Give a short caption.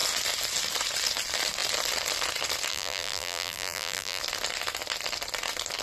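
Fish roe batter sizzling and crackling as it fries in hot oil in an aluminium kadai.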